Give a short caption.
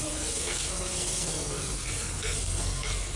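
Curry leaves, dried red chillies, bay leaves and cumin sizzling in hot oil in a nonstick frying pan as a spatula stirs them: a tempering (phutana) being fried.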